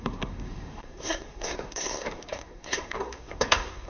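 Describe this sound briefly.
Socket ratchet clicking in short runs as bolts are backed out of a mini bike's chain guard, with light metal clinks from the tool and parts.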